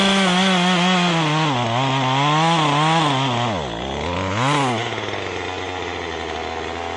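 Small two-stroke petrol chainsaw engine running unevenly, its speed surging and sagging twice, then settling to a low idle and revving briefly near the end. The owner puts the faltering down to running out of fuel.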